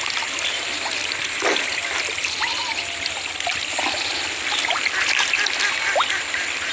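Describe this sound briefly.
A dense school of fish fry splashing and churning at the surface of a pond: a faint, steady crackling fizz of water with occasional sharper splashes.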